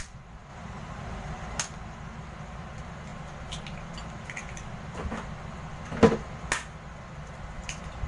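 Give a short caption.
Eggs being cracked by hand into a ceramic bowl on a steel counter: scattered sharp taps and knocks of shell, bowl and fork, over a low steady hum.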